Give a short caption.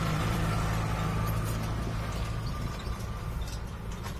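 New Holland tractor towing a trailed crop sprayer, its engine running steadily as it drives past and away.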